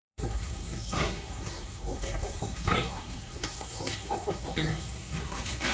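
Pigs grunting, a string of short irregular calls with a brief higher-pitched call about four seconds in. The sound cuts in abruptly about half a second in.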